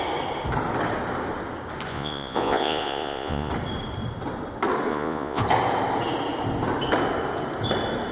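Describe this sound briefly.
Squash rally.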